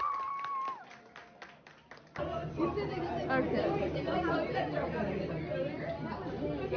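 A voice holds a high sustained note that stops about half a second in. After a short lull, many people chat at once, their voices overlapping.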